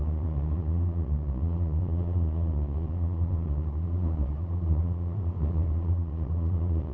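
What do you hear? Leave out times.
Steady low rumble of a Metro Sul do Tejo light-rail tram running along its line, heard from inside the passenger cabin.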